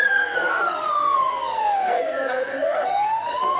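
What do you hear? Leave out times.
Siren of a rally course car wailing slowly.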